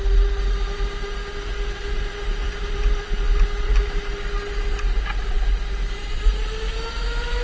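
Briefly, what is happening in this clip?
Electric indoor go-kart's motor whining as the kart pulls away.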